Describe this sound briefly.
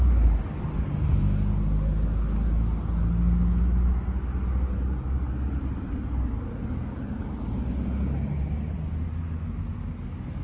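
Road traffic.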